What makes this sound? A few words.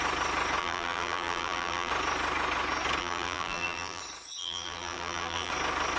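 tractor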